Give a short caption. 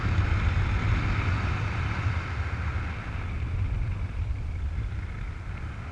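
Wind rushing over the microphone during a tandem paraglider flight.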